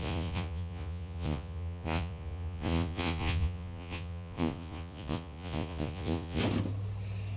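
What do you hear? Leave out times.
Repeated sharp knocks and clinks of hard objects being handled and set down on a work table, over a steady low hum.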